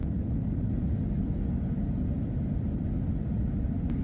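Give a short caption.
Cabin noise of a Boeing 757-200 airliner landing: a steady rumble of engines and airflow.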